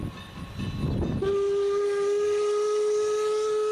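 Steam locomotive whistle blowing one long, steady blast, starting about one and a half seconds in after a low rumbling noise.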